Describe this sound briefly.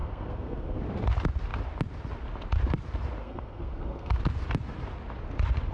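Aerial firework shells bursting one after another in a display.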